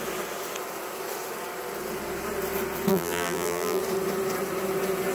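Steady buzzing hum of bees, with a single short sharp hit about three seconds in.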